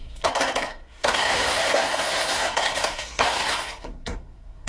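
Small parts clattering in a clear plastic box: a short rattle, then a dense, continuous clatter of many small pieces lasting about two seconds, and two single knocks near the end.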